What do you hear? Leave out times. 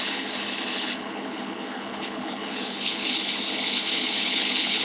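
100-grit sandpaper held by hand against a small maple turning spinning on a wood lathe: a hiss of paper on wood over the lathe motor's steady hum. The hiss comes and goes as the paper is pressed on and eased off.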